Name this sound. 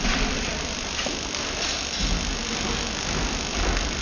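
thump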